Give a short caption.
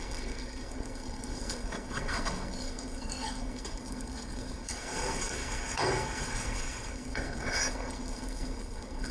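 Creamy lemon sauce simmering and sizzling gently in a cast-iron skillet, with a few sharp clicks of a metal utensil against the pan.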